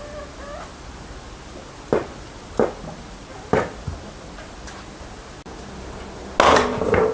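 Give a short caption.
Firewood being split with a hatchet: sharp chopping blows at irregular intervals.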